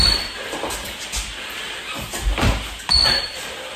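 Thuds of a person's hands and feet landing on a wooden floor during burpees: two sharp knocks about three seconds apart, with softer thumps between.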